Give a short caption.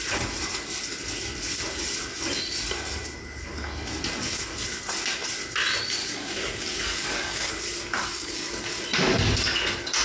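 Wet hands shaping cooked rice into arancine: faint, scattered soft pats and squelches.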